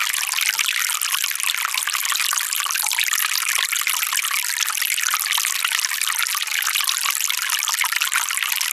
Soundscapes > Nature
Small Low Marble Stream Water
creek, river, stream, Water, waterstream